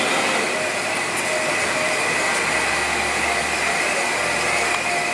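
Steady mechanical whirring drone with a high whine running through it. A deeper hum swells in about one and a half seconds in and fades again near the end.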